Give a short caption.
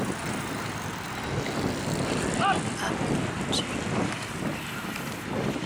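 Steady wind and water rumble on the microphone as a dragon boat crew paddles.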